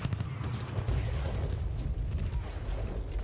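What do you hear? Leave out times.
Paintball markers firing in rapid volleys, shot after shot.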